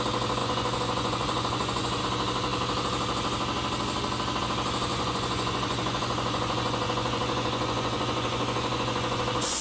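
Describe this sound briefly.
Air compressor running steadily with an even mechanical hum.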